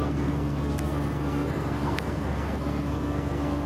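A motor running steadily: a constant low drone with a steady hum.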